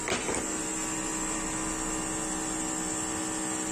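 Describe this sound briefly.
Steady electric machine hum with several even tones and a high whine, consistent with a CNC router running in the workshop. A few light clicks sound through it.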